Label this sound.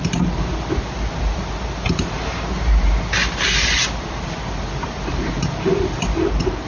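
computer clicks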